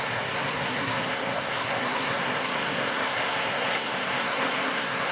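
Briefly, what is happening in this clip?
1973 Ski-Doo Elite's fan-cooled two-cylinder two-stroke engine idling steadily, its engine hood open.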